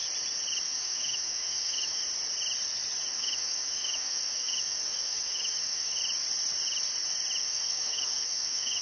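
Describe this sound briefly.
Insects calling in the bush.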